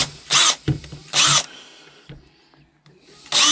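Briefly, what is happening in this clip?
Makita cordless drill running in short trigger bursts, a thin bit drilling small holes through a plastic bottle cap. Its motor whine comes in about five longer runs with brief blips between, pitch rising as the trigger is squeezed and falling away as it is released.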